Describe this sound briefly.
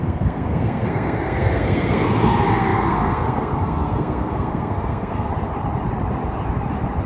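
Steady road-traffic rumble with wind noise on the microphone.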